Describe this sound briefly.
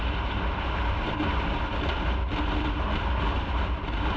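Motorcycle engine running steadily on the move, with road noise.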